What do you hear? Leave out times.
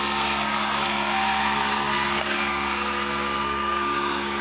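Small engine of a backpack power sprayer running steadily under spraying.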